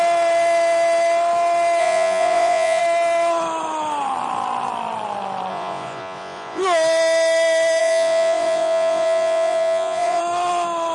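A radio football commentator's long drawn-out goal cry, "gooool", a man's voice held on one high pitch for about four seconds before sliding down as his breath runs out. A second long, steady "gooool" starts about six and a half seconds in and is held almost to the end.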